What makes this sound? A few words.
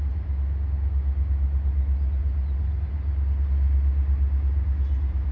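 train locomotive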